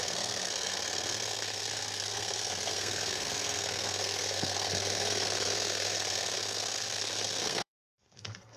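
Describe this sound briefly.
Sewing machine running fast, stitching cloth with a steady, rapid needle action.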